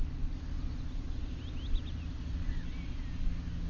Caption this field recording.
taking a break during a bike trip on a field road leading to the back of the municipal landfill. very mellow, hot afternoon. rural area ambience. having a snack do some sounds of chewing can be heard. three bikers swooshing by.